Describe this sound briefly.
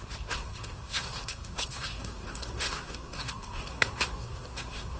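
Glittery, sequin-flecked slime being squished, stretched and folded by hand, giving faint, irregular crackling clicks and pops.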